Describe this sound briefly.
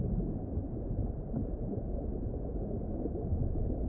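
Steady, muffled underwater ambience: a low rumble of moving water with no clear events.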